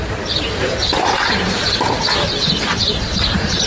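Small birds chirping repeatedly, short high calls every fraction of a second, with two sharp knocks about one and two seconds in.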